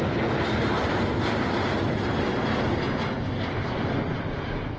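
Airport field recording: the steady noise of aircraft engines, slowly fading toward the end.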